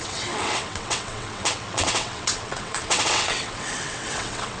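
Hands handling a laptop's bottom cover on a table: light rubbing with a scattering of faint clicks as fingers work at the case edge.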